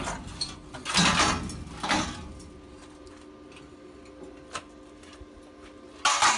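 Metal clattering and scraping in short harsh bursts, loudest around a second in and again near the end, over a faint steady hum: sheet-steel frame pieces of an old VW bus being worked loose.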